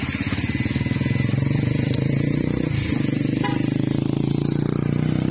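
Motorcycle engine running close by, a steady low drone that changes note about two and a half seconds in.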